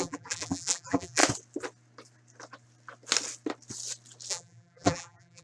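A cardboard hockey card box being handled and opened by hand: a run of short rustles, scrapes and taps of the card stock, with a sharper knock near the end.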